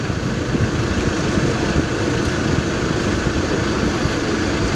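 Steady rumble of road traffic on a busy highway, with no single event standing out.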